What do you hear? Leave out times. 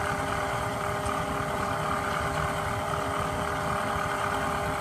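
Timberkits wooden beam engine model running, driven by its 12-volt geared electric motor: a steady hum that holds the same pitch throughout.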